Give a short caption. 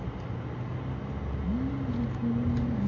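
Car cabin noise while driving in slow highway traffic: steady engine and tyre rumble.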